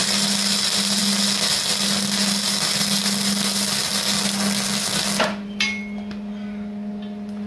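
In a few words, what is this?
MIG welder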